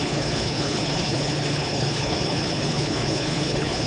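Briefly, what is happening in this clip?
A steady low hum with a hiss over it, unchanging throughout, with no distinct events.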